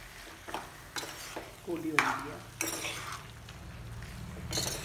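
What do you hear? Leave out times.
A utensil stirring chicken in a pan of frying curry masala.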